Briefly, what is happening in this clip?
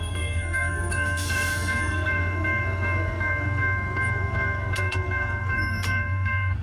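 Railroad crossing warning bell ringing steadily.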